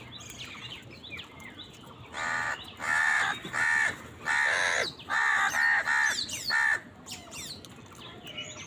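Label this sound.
crow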